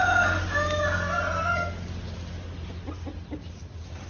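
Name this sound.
rooster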